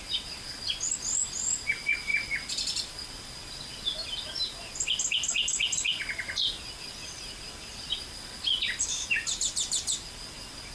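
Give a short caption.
Birds singing: scattered bursts of quick repeated chirps and short trills from several birds, over a steady high insect drone.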